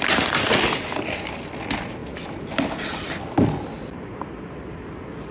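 Clattering handling noise with a few sharp knocks, the loudest a heavy thump about three seconds in, followed by a steady low rumble.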